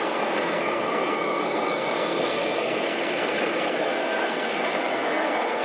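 An engine running steadily at an even idle.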